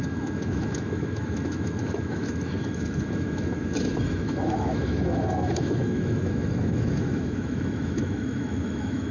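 Cabin noise of a Mercedes-Benz W202 rolling slowly on wet pavement: a steady low rumble of engine and tyres, with a few sharp clicks in the middle.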